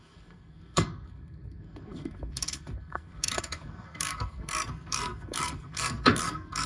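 Ratchet wrench with a 14 mm socket loosening a tight brake caliper bracket bolt: a single sharp crack about a second in as the bolt breaks loose, then the ratchet clicking in quick strokes, about two to three a second, as the bolt is backed out.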